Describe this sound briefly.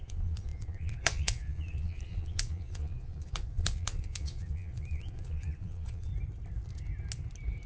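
Irregular light clicks and taps of a metal spoon against a glass bowl and dough as a ketchup sauce is mixed and spread.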